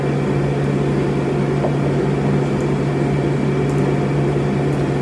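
Steady low electrical hum with an even hiss, unchanging throughout, with a couple of faint ticks.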